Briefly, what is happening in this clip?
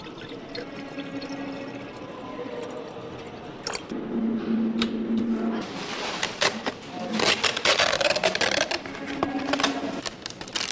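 Water poured from a bottle into a plastic electric kettle.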